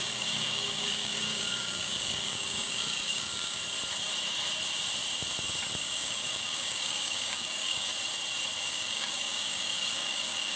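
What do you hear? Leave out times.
Large vertical band saw ripping a timber beam lengthwise: the blade runs through the wood with a steady, unbroken high-pitched whine and hiss.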